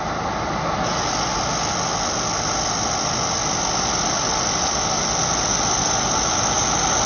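1000 W handheld fiber laser welder working a steel sheet with filler wire: over a steady low hum, a loud steady hiss sets in about a second in as the weld starts and throws sparks.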